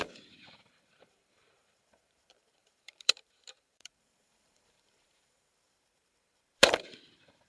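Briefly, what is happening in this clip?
Three shotgun shots at pigeons.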